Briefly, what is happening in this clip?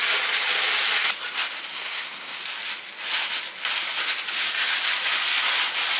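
Seeds frying in hot oil in an iron pan over a wood fire.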